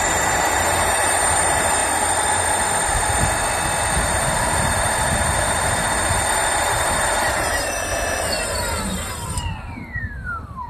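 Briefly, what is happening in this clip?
Direct-drive brushless gearless hub motor in a 20-inch front wheel spinning unloaded at high speed, giving a steady electric whine with several high tones from the controller.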